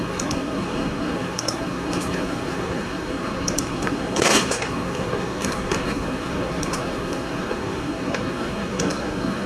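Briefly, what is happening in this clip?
A person chewing soft bread with the mouth closed, faint wet mouth sounds and scattered small clicks.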